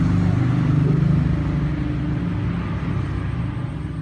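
A motor vehicle engine running steadily, its low hum slowly fading.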